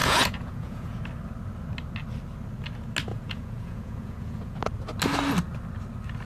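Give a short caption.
Handling noise from a cordless drill held in the hand with a bit fitted.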